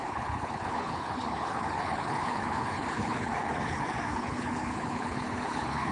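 Wind buffeting the microphone over a steady hum of distant road traffic, with a faint engine drone held through the middle.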